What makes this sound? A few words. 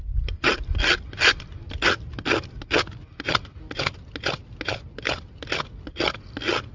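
knife scraping wood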